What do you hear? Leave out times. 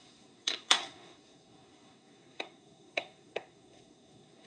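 Knife blade knocking on a wooden cutting board while mincing red onion: six sharp knocks at uneven intervals.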